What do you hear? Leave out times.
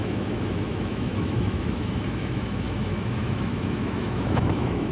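Steady low hum of car traffic in a crowded parking lot.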